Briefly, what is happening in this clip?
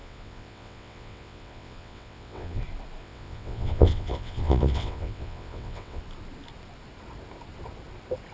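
Hollow knocks and thumps on the plastic hull of a sit-on-top kayak as the man and the dog on his lap shift their weight.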